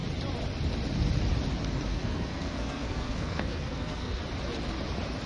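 Heavy rain pouring down, a steady hiss with no single sounds standing out.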